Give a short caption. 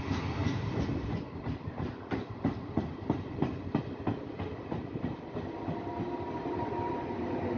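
ÖBB Nightjet passenger train, an electric locomotive hauling couchette coaches, passing through a station at speed with a steady rolling rumble.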